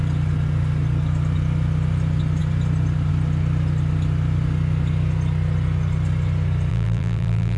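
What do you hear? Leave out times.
Side-by-side utility vehicle's engine droning steadily as it drives along a dirt track, heard from inside the open cab.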